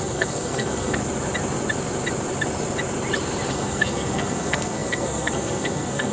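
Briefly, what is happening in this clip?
Steady outdoor insect drone, a constant high-pitched whine.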